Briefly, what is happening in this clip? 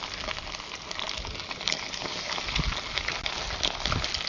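Whole breaded bluegill frying in hot oil in a skillet: a steady crackling sizzle.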